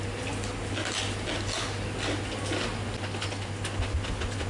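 Close-miked eating sounds: chewing and small wet mouth clicks, scattered several to a second, over a low steady hum.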